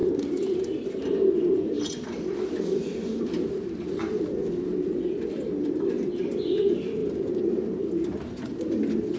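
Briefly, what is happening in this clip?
Buchón gaditano pouter pigeons cooing without a break, a low warbling coo that runs on through, with scattered sharp clicks.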